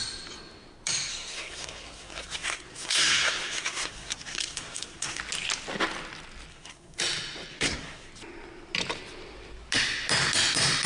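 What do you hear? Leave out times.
Thin steel plates clinking and sliding against each other as they are stacked and squared by hand into a billet for Damascus steel, in scattered light clinks.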